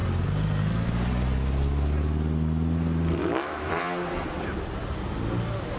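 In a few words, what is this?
car engine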